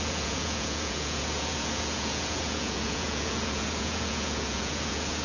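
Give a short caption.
Cessna 150 cabin noise in cruise flight: the Continental O-200 engine and propeller running steadily under a rush of airflow. It is a loud, even noise with a strong low hum throughout.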